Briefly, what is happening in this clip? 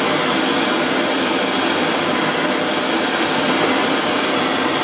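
Gas blowtorch flame burning steadily with an even rushing noise that does not change, as it heats a metal piece to soldering temperature.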